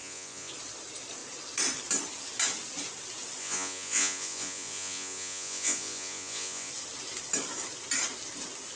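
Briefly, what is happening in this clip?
Sliced onions sizzling in hot mustard oil in a metal kadhai over a high flame, browning toward golden, with a steady hiss. A metal ladle stirring them gives irregular sharp scrapes and knocks against the pan.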